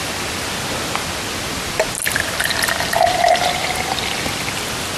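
Coffee poured from a French press into a drinking glass: a sharp click about one and a half seconds in, then a splashing trickle with a ringing note from the glass that fades out after a couple of seconds.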